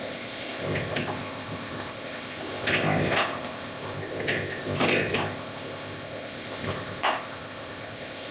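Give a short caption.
Motor of a bench drill-driven valve lapping tool running steadily.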